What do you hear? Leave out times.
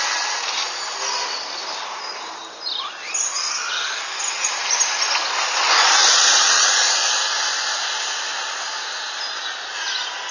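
Kyosho Ultima DB RC buggy with a brushless motor running on asphalt.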